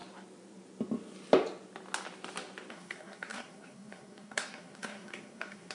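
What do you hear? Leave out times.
Water pouring in a thin, steady stream from a plastic pitcher into a plastic zip-top bag.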